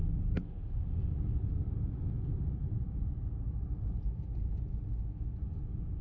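Steady low rumble of tyres and engine heard from inside a moving vehicle's cab, with a sharp click about half a second in. Near the end a brighter hiss joins in.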